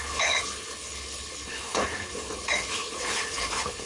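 Steel spoon stirring thick onion-tomato masala in an aluminium pressure cooker, with a few sharp scrapes of the spoon against the pan over a low sizzle of the masala frying on high flame.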